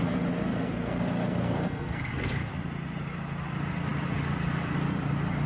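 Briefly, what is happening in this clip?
Small gasoline engine of a John Deere two-stage snowblower, a pieced-together 'Franken blower' with a swapped-in engine, running steadily under load while the auger clears deep snow.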